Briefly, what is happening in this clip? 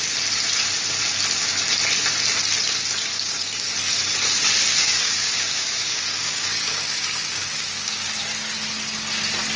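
Two whole marinated fish shallow-frying in hot oil in a stainless steel pan, sizzling steadily with fine crackles.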